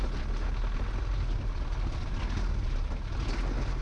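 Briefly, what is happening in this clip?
A SsangYong Actyon Sport ute driving over river gravel and into shallow water: a loud, steady rumble of wind buffeting the microphone and tyres on stones.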